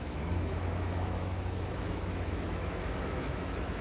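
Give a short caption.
Steady background rumble of a running motor.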